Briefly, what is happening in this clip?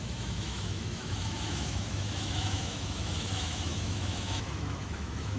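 Peanut roasting machine running: a steady low motor drone, with peanuts tumbling and rattling through its rotating drum.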